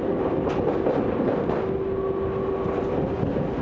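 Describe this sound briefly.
Tokyu 2000 series electric train accelerating away from a station, heard from inside the car. The inverter and traction motors whine in several tones that climb steadily in pitch as it gathers speed, over the rumble of wheels on rail, with sharp clacks over rail joints later on.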